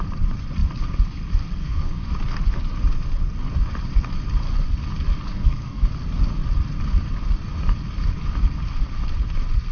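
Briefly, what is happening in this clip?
Wind buffeting the microphone of a mountain bike ride, a continuous gusty rumble, with the faint rattle and hum of the bike rolling over the dirt trail.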